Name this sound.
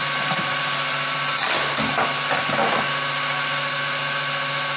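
filling machine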